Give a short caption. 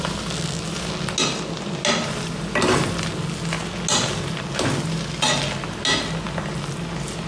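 Spatula stirring rice and chicken in a pressure-cooker pot.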